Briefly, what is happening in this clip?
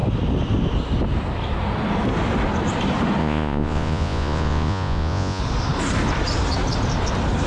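Electric go-kart running on the track.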